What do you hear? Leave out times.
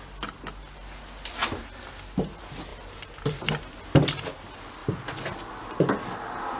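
Footsteps thudding irregularly on a bare floor strewn with debris, with small clicks and creaks between them.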